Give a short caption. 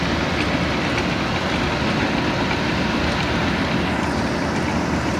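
Blacksmith's forge running with a steady rushing noise while steel heats in the fire.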